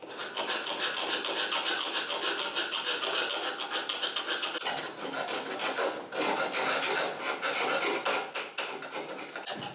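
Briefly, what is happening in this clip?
Knife blade scraping blistered black paint and white corrosion off a Harley-Davidson Dyna Low Rider S aluminium lower fork leg. The paint is lifting where the metal has corroded beneath it. A continuous rapid rasping scrape of fine strokes, with a few brief pauses.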